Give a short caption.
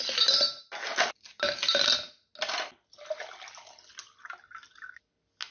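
Ice clinking and clattering in a tall drinking glass.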